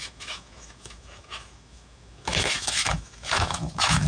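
Paper prop banknotes rustling as they are handled and slid into a binder pocket. It is faint at first, with the loudest rustling a little past halfway.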